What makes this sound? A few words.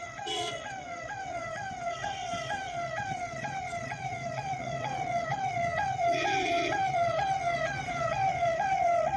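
police siren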